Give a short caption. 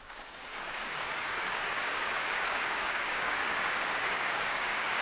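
Concert hall audience applauding.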